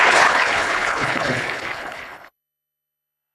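Audience applauding in a theatre; the applause drops suddenly about half a second in, then fades out and ends about two and a half seconds in.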